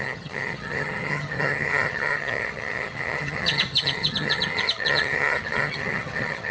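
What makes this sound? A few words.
duck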